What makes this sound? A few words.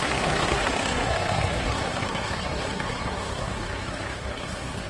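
tractor engine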